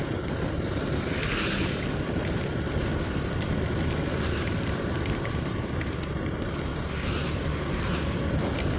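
Wind buffeting the microphone of a motorcycle riding at speed, over the steady hiss of tyres on a wet road. A car passes close alongside near the end.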